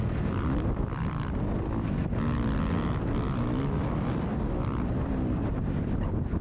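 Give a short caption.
Motor whine from a small camera drone's propellers, mixed with a dirt bike engine revving.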